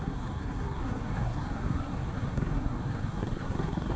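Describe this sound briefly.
Bajaj Avenger 220 cruiser's single-cylinder engine running steadily at road speed, heard from the rider's seat. A constant rushing wind and road noise runs under it.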